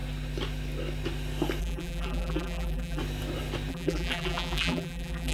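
Close-up chewing of a mouthful of breaded, spicy chicken chunk: soft, regular mouth clicks, with a couple of sharper clicks near the end. A steady low hum sits underneath.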